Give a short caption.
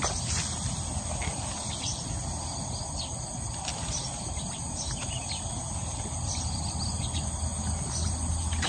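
A fish trap being handled in shallow muddy water: a few sharp knocks and rustles.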